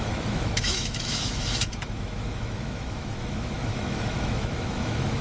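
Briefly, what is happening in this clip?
Steady flight-deck noise of a Boeing 737-800 on final approach: a loud, even low rumble of airflow and engines.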